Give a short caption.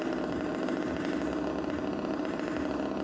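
Motorcycle engine running at steady revs, held at an even pitch, as the bike rides around the vertical wooden wall of a wall-of-death drum.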